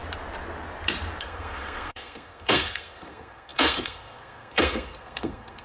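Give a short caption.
Hammer driving nails into a wooden cabin roof.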